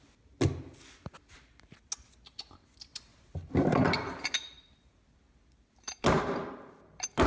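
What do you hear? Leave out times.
Repeated hard blows of metal hand tools, first a crowbar and later a monkey wrench, smashing an old smartphone with a cracked glass screen. The strikes are sharp clacks that come in irregular runs of two or three.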